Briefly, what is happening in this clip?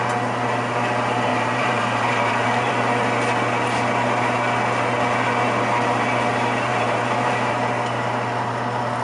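Powermatic 45 wood lathe running: a steady electric-motor hum with the whir of its drive.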